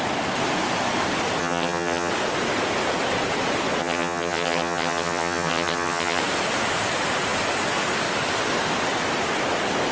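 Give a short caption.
River water spilling over an old low concrete dam and rushing through rocky shoals: a loud, steady rush of white water.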